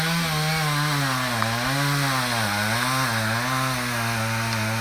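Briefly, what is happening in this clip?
Chainsaw running at high revs through wood, its pitch sagging and recovering under load.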